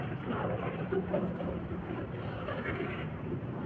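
Steady street traffic noise from a roadside, with faint voices underneath.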